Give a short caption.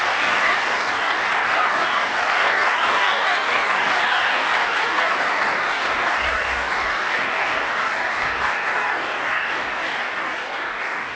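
Audience applauding.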